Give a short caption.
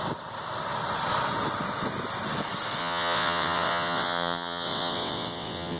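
Heavy dump truck driving past close by.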